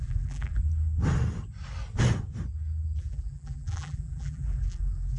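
Pump-spray bottle squirting methylated spirits into a small PVC-pipe spirits cannon: two short hissing sprays, about one and a half seconds in and again a second later, the second the louder. A steady low rumble and small clicks of the pipe being handled run under them.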